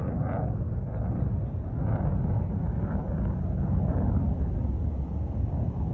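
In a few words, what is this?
aircraft engine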